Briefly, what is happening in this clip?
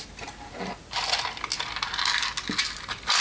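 A plastic wire-jig peg board being handled: light plastic clicks and rattles from its small drawer and pegs.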